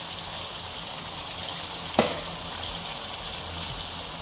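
Chili paste with onion and garlic frying in hot oil in a metal wok, a steady sizzle, with one sharp tap of the spatula on the wok about two seconds in.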